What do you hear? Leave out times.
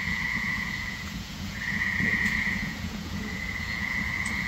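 Wood fire burning in a Solo Stove stainless steel fire pit, a steady low rumble with a few faint crackles.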